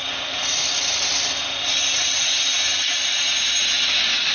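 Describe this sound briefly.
Märklin E 69 'Pauline' model electric locomotive and its coaches running on the layout track: a steady rolling hum with a high whine.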